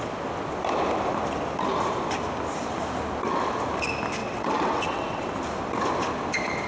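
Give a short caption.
Tennis ball being hit back and forth in a rally on an indoor hard court.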